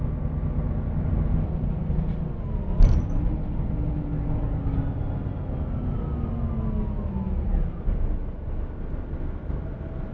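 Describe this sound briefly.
Articulated city bus heard from inside while driving.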